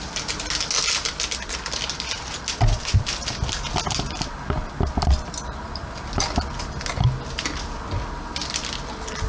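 Plastic snack packet of dry roasted peanuts crinkling as it is torn open and handled, then scattered small clicks and knocks as peanuts are shaken out of it into a hand, with one louder knock about four and a half seconds in.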